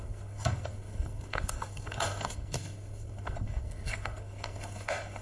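Small plastic clicks and knocks as AA batteries are seated in a plastic toy train's battery compartment and its cover is fitted. Two sharper clicks stand out, about one and a half seconds in and near the end.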